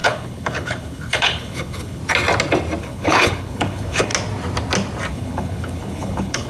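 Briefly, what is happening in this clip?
A small brush scrubbing and tapping inside the bobbin area of a Janome 2212 sewing machine to clear out lint, making faint irregular scratches and clicks.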